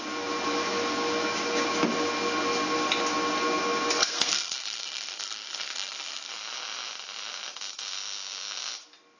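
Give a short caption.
Arc welding: two tack welds on the steel hairpin leg.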